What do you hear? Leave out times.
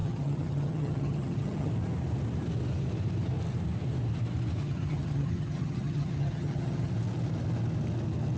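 Several dirt modified race cars' V8 engines running together at low speed as the cars roll slowly around the dirt oval: a loud, steady, deep engine drone with no sharp revving.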